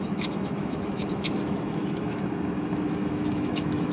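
Steady background noise with a few light metallic clicks as a ball bearing and a fan motor shaft are handled; a steady hum comes in about halfway through.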